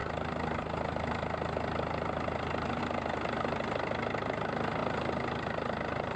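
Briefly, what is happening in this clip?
Case cross-motor tractor's four-cylinder engine running steadily under belt load, driving a threshing machine, with the thresher's running noise mixed in. The sound holds even throughout.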